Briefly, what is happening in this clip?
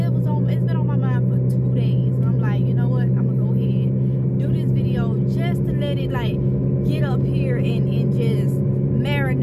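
Steady low hum of a car running, heard from inside the cabin, with a woman's voice talking over it.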